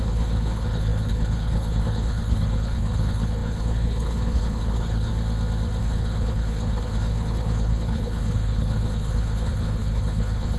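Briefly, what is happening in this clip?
Porsche Cayman S race car's 3.6-litre flat-six idling steadily, heard at the rear exhaust, with a few brief ticks.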